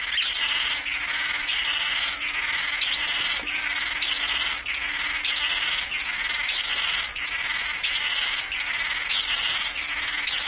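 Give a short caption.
Forest birds giving short chirps and calls in scattered bursts.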